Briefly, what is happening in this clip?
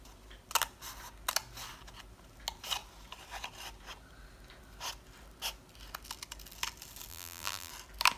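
Scissors cutting into a cardboard toilet paper roll: an irregular run of short snips and crackles of the cardboard.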